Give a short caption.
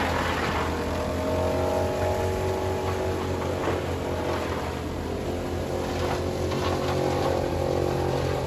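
1940s International silo filler running under tractor power from a Massey Harris, chopping corn stalks and blowing the chopped silage up its pipe into a wagon.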